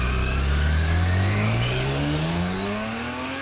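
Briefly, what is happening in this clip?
Vehicle engine accelerating.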